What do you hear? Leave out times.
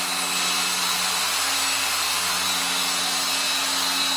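Small handheld paint polisher running steadily against car paintwork, a continuous motor whir with a hiss.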